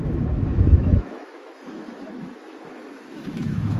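Wind buffeting the microphone in gusts: a loud low rumble for the first second or so, dying away, then rising again near the end over faint outdoor background noise.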